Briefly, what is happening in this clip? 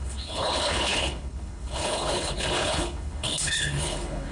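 Irregular metallic clicks, knocks and scrapes as an old Primus kerosene stove's tank is handled and the fitting on its side is worked loose by hand and with a thin metal tool.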